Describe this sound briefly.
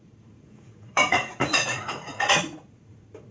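Frosting being scraped out of a ceramic bowl with a spatula: a dense stretch of clattering clinks and scrapes.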